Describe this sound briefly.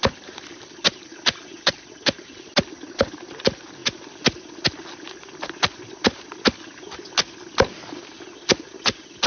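Chopping with a blade.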